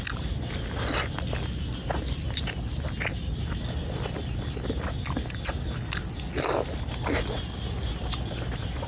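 Close-miked eating sounds: boiled pig's head meat torn by hand, bitten and chewed, with scattered wet clicks and crunches. The loudest comes about six and a half seconds in, over a steady low rumble.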